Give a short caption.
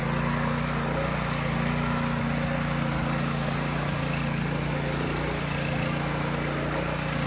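Mini tiller engine running loud and steady while ploughing a paddy field.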